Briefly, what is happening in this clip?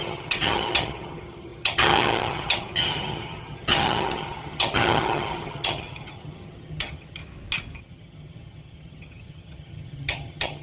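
Hammer blows on a steel drift held against a truck's wheel-hub nut, metal on metal.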